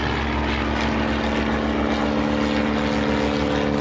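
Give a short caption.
Engines of two light propeller aircraft flying together, approaching and passing overhead.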